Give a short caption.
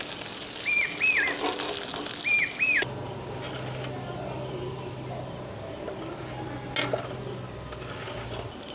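Oil sizzling faintly in a flat iron pan.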